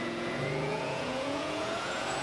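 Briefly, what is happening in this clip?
Boosted V8 of a Dodge Charger SRT8 making a pull on a chassis dyno, running on all eight cylinders.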